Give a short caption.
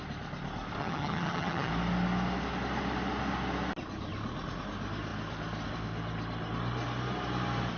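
Kubota M6040SU tractor's four-cylinder diesel engine working under load while driving a rear rotary tiller through flooded paddy mud. Its pitch shifts down and up several times as the load changes.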